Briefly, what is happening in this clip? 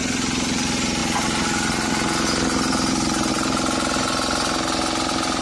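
Yanmar 7 hp single-cylinder diesel engine running steadily with a rapid clatter, driving a concrete bagger mixer.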